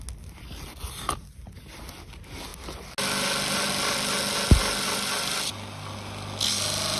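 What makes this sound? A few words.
belt grinder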